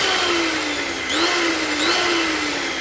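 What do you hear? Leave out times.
Electric hand mixer running with its beaters churning a thin egg and coconut-milk mixture in a steel saucepan.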